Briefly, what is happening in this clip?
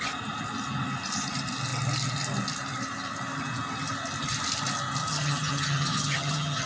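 Running water splashing onto wet paving over a steady hum.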